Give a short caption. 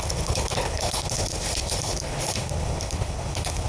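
A freshly lit bundle of dry twigs catching fire, with faint, sharp, irregular crackles and snaps.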